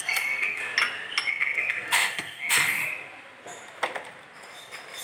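Glass bottle capping machine at work: short high-pitched squeaks from the capping head about once a second, mixed with sharp clinks of glass bottles. The loudest clinks come about two and two and a half seconds in, and it quiets in the second half.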